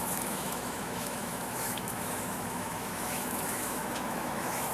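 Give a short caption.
Oiled hands gliding over and kneading bare skin of a thigh: soft slick rubbing strokes that recur irregularly, over a steady background hum.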